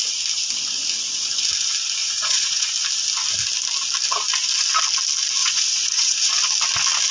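Potato sticks and cauliflower sizzling steadily in hot oil in a steel kadai, with scattered clicks and knocks from vegetables being dropped in and the steel spatula touching the pan.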